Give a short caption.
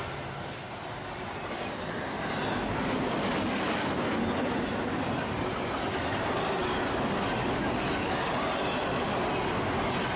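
Double-stack intermodal container train passing at about 70 mph: steel wheels rolling over the rail in a loud, steady rush of noise with repeated clicks from the wheels.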